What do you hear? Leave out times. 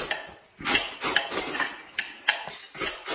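Two people eating noodles noisily: loud slurps and chewing in quick, irregular bursts, one after another with no pause.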